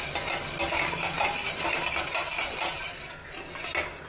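A metal spoon stirs sugar into water in a stainless steel bowl, clinking against the bowl about three times a second. The clinks thin out toward the end, ending with a couple of louder taps.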